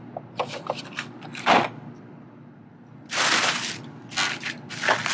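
Retail packaging being handled on a tabletop: a few light taps, a sharp knock about one and a half seconds in as a boxed set of metal shower curtain hooks is set down, then stretches of plastic packaging rustling.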